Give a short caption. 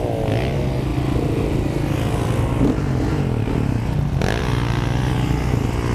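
KTM dirt bike engine revving as the bike pulls away and rides up a soft sand track.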